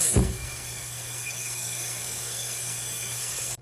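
A clunk, then a steady hiss of compressed air from the pneumatic press that cuts off suddenly near the end.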